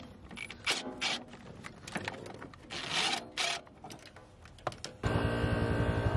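Scattered knocks, clanks and scraping from parts and tools being handled and shifted. About five seconds in, a steady engine hum comes in abruptly.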